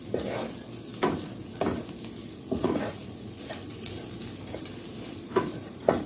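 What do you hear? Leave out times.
Wooden spatula stirring cooked rice in a metal skillet over a steady sizzle of frying, with irregular scrapes and knocks against the pan.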